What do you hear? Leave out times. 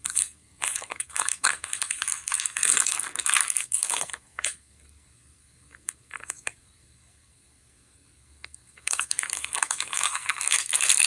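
Clear plastic packaging crinkling and being torn open by hand, with paper cards shuffled, in irregular bursts.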